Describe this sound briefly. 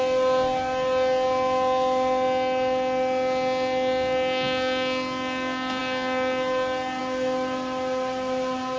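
Ship's horn sounding one long, steady, unbroken blast as a tanker is launched down the slipway, over the rush of water churned up by the hull.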